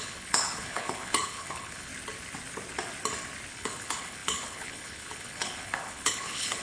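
A metal spoon stirring a dry semolina and coconut mixture in a glass bowl, with irregular clinks and scrapes of the spoon against the glass, about one a second. Under it is a steady sizzle of sugar syrup and ghee bubbling in a frying pan.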